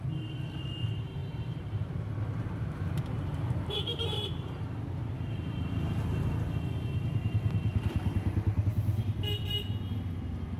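Street traffic: motor vehicle engines running, with a pulsing engine rumble growing near the end, and several short vehicle horn toots.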